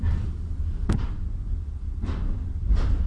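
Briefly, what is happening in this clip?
Tram noise.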